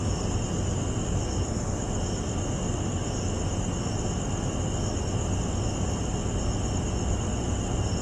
Soundscapes > Urban
250827 2938 PH Quiet night in a Filipino suburb
Quiet night in a Filipino suburb. I made this recording at about 2:00AM, from the terrace of a house located at Santa Monica Heights, which is a costal residential area near Calapan city (oriental Mindoro, Philippines). One can hear insects (mostly crickets as well as a slight hum, probably from the neighbours’ air conditioner. In the distance, dogs barking, geckos from time to time, some vehicles passing by, and in the second part of the file, some roosters slowly waking up. At #11:48, probably a bat flying over ? (please confirm if you know !) Recorded in August 2025 with an Olympus LS-P4 and a Rode Stereo videomic X (SVMX). Fade in/out applied in Audacity.
ambience, atmosphere, barking, bat, Calapan-city, calm, crickets, distant, dog, dogs, field-recording, gecko, general-noise, insects, night, Philippines, quiet, rooster, roosters, soundscape, suburb, suburban, vehicles